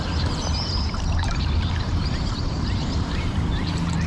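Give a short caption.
Creek water flowing and trickling steadily, with scattered faint ticks and a few faint high chirps over it.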